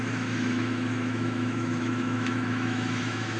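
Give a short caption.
Komatsu PC75UU mini excavator's diesel engine running steadily while it works, with a few short knocks from the machine.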